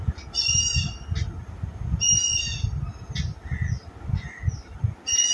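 Three short, faint bird calls, each a high note with many overtones, coming about two seconds apart over a low rumble.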